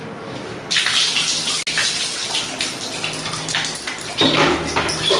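Water poured from a mug over long hair and splashing onto a tiled floor, rinsing the hair; it starts suddenly about half a second in and runs on unevenly, loudest near the end.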